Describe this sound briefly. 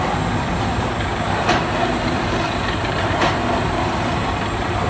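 Continuous rotary charcoal furnace plant running: a steady mechanical rumble and hiss.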